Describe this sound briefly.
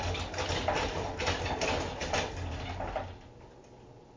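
Hand-cranked honey extractor spinning frames of honeycomb, its gears clattering steadily.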